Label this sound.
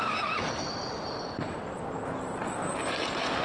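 rustling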